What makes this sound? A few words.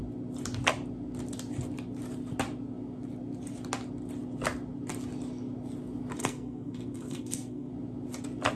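flash cards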